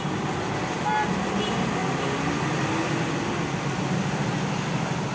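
Steady road and traffic noise from the ride, with a short horn-like toot about half a second in.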